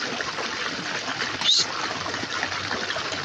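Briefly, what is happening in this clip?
Steady running, trickling water.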